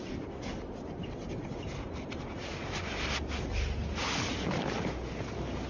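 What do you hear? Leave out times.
Nylon sleeping bag rustling and scraping as it is worked out of its compression stuff sack.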